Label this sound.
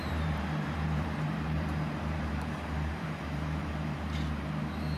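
diesel railcar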